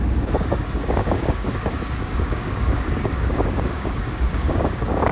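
Wind rushing in through an open car window at road speed, buffeting the microphone with a heavy, uneven rumble over the car's road noise.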